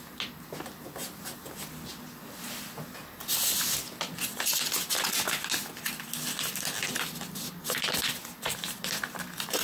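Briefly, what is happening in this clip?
A sheet of paper being folded and creased by hand, with intermittent crinkling and rustling.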